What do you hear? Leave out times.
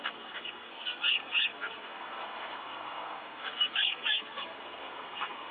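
Black swans pecking at a car, their beaks tapping on it in quick bursts.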